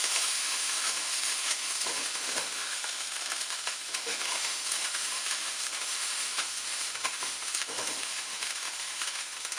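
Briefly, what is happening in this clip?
Sliced mushrooms sizzling in hot oil in a non-stick frying pan on a gas burner, the pan shaken and tossed with short knocks and scrapes.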